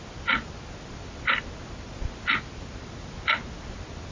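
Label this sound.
clock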